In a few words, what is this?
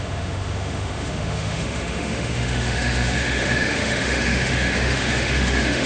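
tow tractor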